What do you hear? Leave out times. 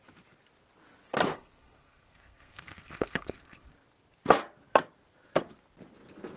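Firewood being split and handled.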